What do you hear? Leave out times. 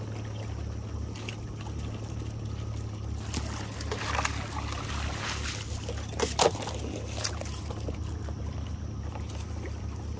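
Boat motor running steadily at low speed, with water trickling and splashing off the trotline as it runs up over the boat's line roller.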